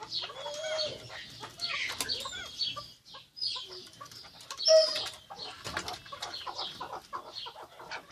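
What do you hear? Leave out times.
Alectoris partridges (kekliks) calling in runs of short, rapid clucking notes, the chuckling calls of a male courting a female.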